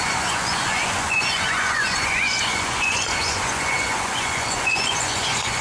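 Birds chirping and calling, many short chirps and quick whistled glides, over a faint steady outdoor hiss.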